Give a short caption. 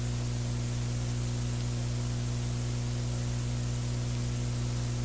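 Steady electrical mains hum with a low buzz and constant hiss, unchanging throughout, with no other sound.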